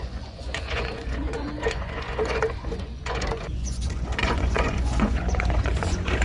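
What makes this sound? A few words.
bird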